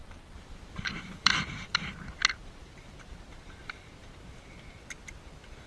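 Mule hooves on the rocky trail: a few irregular sharp clacks and scrapes, loudest about one and a half seconds in, with fainter ticks near the end.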